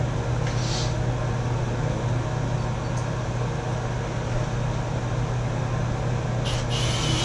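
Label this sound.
drill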